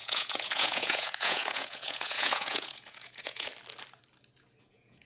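Crinkling of a hockey card pack's wrapper being torn open and crumpled by hand, dense for about three seconds, then fading.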